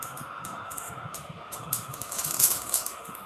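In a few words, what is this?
plastic packaging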